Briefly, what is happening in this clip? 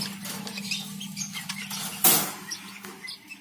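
Young Fischer's lovebird chicks giving many short, high, squeaky chirps as a hand reaches in among them.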